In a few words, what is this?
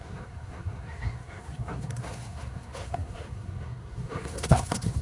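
dog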